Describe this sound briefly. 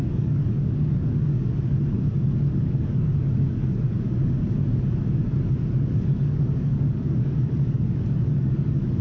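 Steady low drone of a Boeing 787's cabin in flight: engine and airflow noise heard from inside, unchanging throughout.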